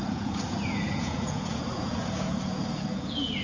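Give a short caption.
Outdoor ambience.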